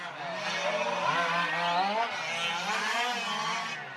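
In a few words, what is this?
RC car engine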